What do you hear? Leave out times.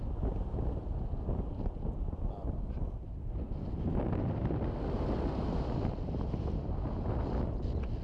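Wind buffeting an action camera's microphone as a tandem paraglider flies.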